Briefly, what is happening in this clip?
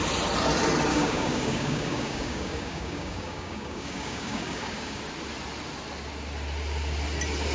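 Road traffic passing.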